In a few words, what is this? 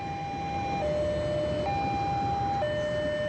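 level-crossing alarm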